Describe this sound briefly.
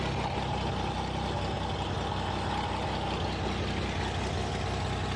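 Cessna 210's six-cylinder piston engine and propeller running loud and steady during the takeoff roll, heard from inside the cabin.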